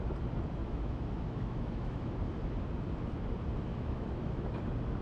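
Steady outdoor city noise, mostly a low rumble of road traffic.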